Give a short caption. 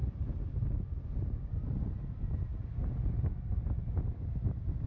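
Wind buffeting the microphone of a camera on a fast-moving boat, a heavy gusting rumble, with water rushing and splashing against the hull.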